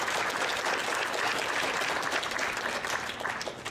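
Audience applauding, many hands clapping densely, the clapping dying away near the end.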